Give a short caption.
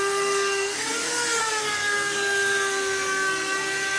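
Electric router cutting a slot along the edge of a wooden board.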